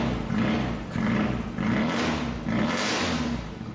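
Rover Mini's A-series four-cylinder engine, fitted with a narrow-piped aftermarket 'Yankee' muffler, revved loudly in about five quick throttle blips. Each rev rises and falls in pitch, and the engine drops back and quietens near the end.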